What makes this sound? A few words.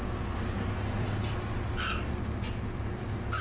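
cockatiel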